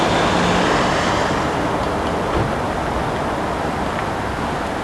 Berlin: Vermessungspunkt Friedelstraße / Maybachufer - Klangvermessung Kreuzkölln ::: 09.11.2012 ::: 01:32